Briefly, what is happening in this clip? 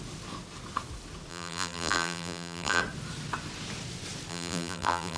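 Scattered light metallic clinks and knocks of tin cans being handled and fitted into a hand-cranked can-sealing machine, at irregular intervals rather than in a steady cranking rhythm.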